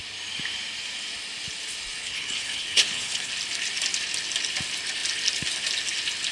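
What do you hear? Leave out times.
Large aluminium pot of lamb sauté with white wine reducing on a gas burner, sizzling steadily, with a wooden spatula stirring and scraping.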